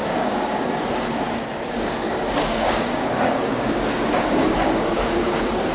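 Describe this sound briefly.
Kintetsu 12410-series limited express electric train pulling away from the platform. Its motors give a whine that rises steadily in pitch as it gathers speed, over clicking from the wheels on the rails and a high hiss.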